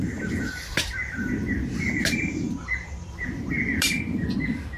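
A man blowing hard on a wood cooking fire in three long puffs, while a large knife chops sharply three times, the last chop the loudest. Small birds chirp throughout.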